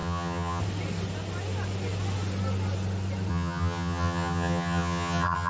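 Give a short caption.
Boat engine running with a steady low drone over water rushing in the churning wake.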